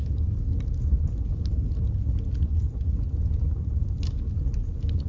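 Wood fire burning in a fireplace: a low steady rumble of flames with scattered sharp crackles and pops from the burning logs, one louder pop about four seconds in.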